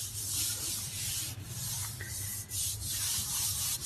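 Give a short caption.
Hands rubbing and pressing over the back of a sheet of paper laid on wet acrylic paint on plastic film, a soft papery swishing in repeated strokes, as the paint is transferred to make a monoprint.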